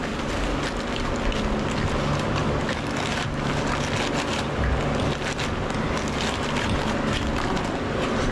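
Forks and spoons clinking and scraping on plates as people eat noodles, many small clicks over a steady hiss.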